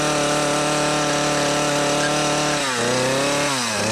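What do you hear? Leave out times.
Stihl chainsaw running at high revs while carving into a block of wood.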